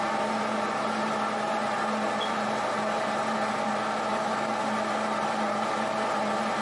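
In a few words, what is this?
blender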